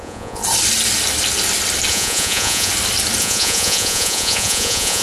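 Chopped onions dropped into hot oil in a pan start sizzling about half a second in: a sudden loud hiss that then goes on steadily with fine crackling.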